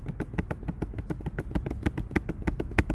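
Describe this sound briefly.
Computer keyboard keys clicking in a fast, even run.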